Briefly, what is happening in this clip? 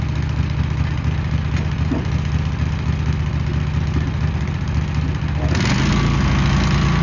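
Wood-Mizer LT15 band sawmill's engine running steadily at idle.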